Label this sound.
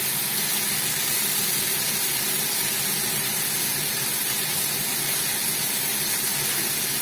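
frying food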